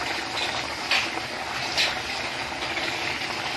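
Rice boiling vigorously in a pot of water: a steady bubbling hiss, with two louder pops close together near the middle.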